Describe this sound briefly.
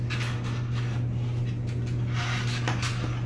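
Metal curtain clip rings clicking and scraping as they slide onto a tension rod: short, irregular clicks over a steady low hum.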